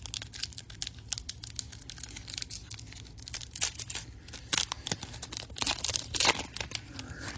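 Foil wrapper of a 2020-21 Upper Deck MVP hockey card pack crinkling and tearing as it is ripped open by hand: a dense run of sharp crackles, with the loudest rips about three and a half and six seconds in.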